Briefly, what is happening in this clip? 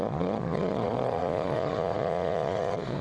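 Racing lawn mower's engine running hard under the rider.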